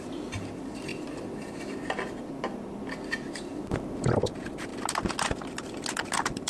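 3D-printed PLA plastic parts being handled: faint at first, then a knock about three and a half seconds in and a quick run of sharp plastic clicks and taps as small printed pieces are fitted together in the hands.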